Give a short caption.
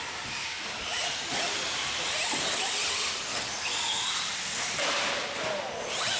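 Traxxas Slash short-course RC truck driving on a dirt track, its motor whining high and rising and falling with the throttle.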